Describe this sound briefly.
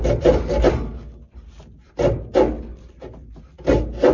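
Small pocketknife saw blade cutting through an old wooden tool handle with fast back-and-forth strokes. The sawing comes in several bouts with short pauses between them.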